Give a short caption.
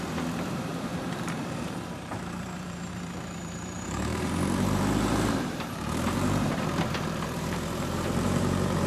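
JCB backhoe loader's diesel engine running at idle.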